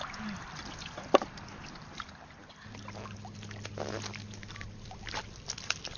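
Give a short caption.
Stranded catfish flopping and thrashing in shallow muddy water, with scattered slaps, splashes and sloshes.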